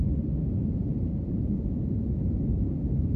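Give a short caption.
Steady low rumble of an Airbus A321's engines and airflow heard inside the passenger cabin in flight.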